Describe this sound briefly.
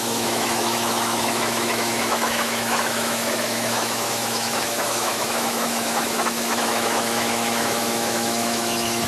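Pressure washer blasting a high-pressure jet of water against truck wheels and undercarriage: a steady, loud hiss of spray over the even drone of the machine's pump running.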